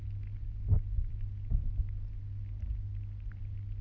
Mic/Recorder: Aquarian H2A / Fostex FR-2LE